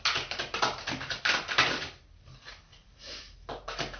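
A deck of tarot cards being shuffled by hand, overhand style, the cards flicking and slapping against each other in quick clusters of soft clicks, with a short pause a little past halfway.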